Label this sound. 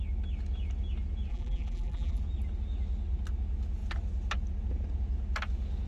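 car engine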